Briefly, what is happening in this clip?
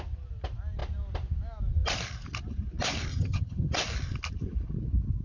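Shots from a short-barrelled 300 Blackout AR-style rifle, fired one at a time in two strings.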